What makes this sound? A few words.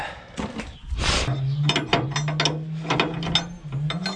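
ratchet wrench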